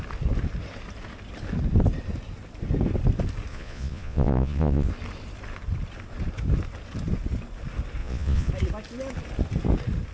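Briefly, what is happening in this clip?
Mountain bike riding over a dirt trail, heard as wind buffeting the camera microphone together with rolling trail noise, surging unevenly in gusts.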